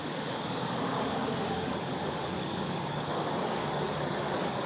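Steady, even rushing background noise with no distinct sounds standing out.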